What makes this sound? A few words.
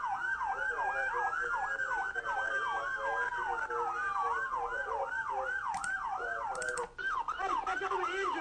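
police siren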